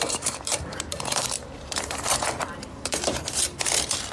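Metal tongs clacking and scraping against hard crab shells and the pot as the crabs are shifted around: irregular sharp clicks and knocks, several a second.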